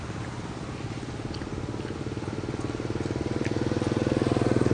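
A small engine running with a steady low drone, growing louder from about two seconds in.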